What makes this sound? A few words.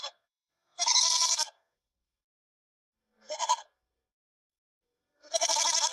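lion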